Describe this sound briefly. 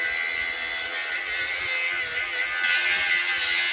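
Angle grinder cutting into a BMW E39 rear subframe. It starts after eight short, evenly spaced bursts of noise, first with a high whine.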